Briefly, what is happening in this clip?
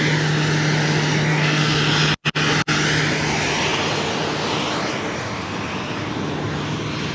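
Jet turbine whine of a Boeing 737-800 during pushback, heard from the tug at the nose gear, over a steady rumble.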